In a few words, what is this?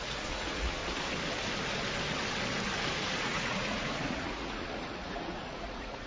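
waterfall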